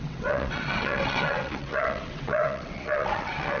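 A dog barking repeatedly, about six short yaps spread over a few seconds.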